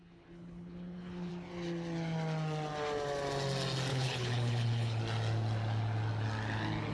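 Red Bull Air Race plane's six-cylinder Lycoming engine and propeller in a low, fast pass, starting abruptly and growing loud. The engine note falls in pitch as the plane goes by, then settles into a lower, steady drone.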